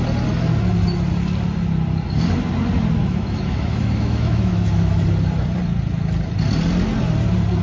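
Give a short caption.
Caterpillar GP15N LPG forklift's engine running, its note rising and falling as the truck is driven and the mast raised.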